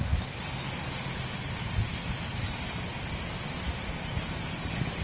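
Steady low outdoor rumble with a faint hiss above it, the kind of background made by wind on the microphone and far-off traffic; no distinct bird calls stand out.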